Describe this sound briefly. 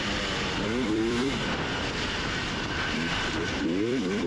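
Two-stroke dirt bike engine, heard from on the bike, revving hard and falling off over and over as the rider accelerates, shifts and backs off through the track, its pitch climbing and dropping many times.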